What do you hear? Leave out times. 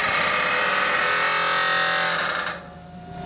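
Amphibious excavator's diesel engine and hydraulics working hard as the machine climbs onto a lowboy trailer, heard from the cab.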